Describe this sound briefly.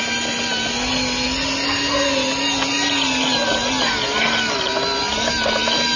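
RC model truck's electric motor and gearbox whining as the tractor unit pulls a loaded lowboy trailer, the pitch rising and falling with the throttle.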